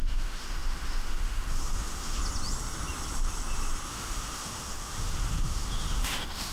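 Wind rumbling on the microphone in open woodland, with a small bird giving a few chirps and one quick trill. Near the end comes a burst of crackling, like dry leaf litter being stepped through.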